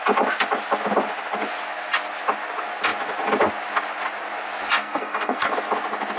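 Irregular small clicks and knocks of hands handling screws and fittings at a plastic water tank's inspection hatch, over a faint steady hum.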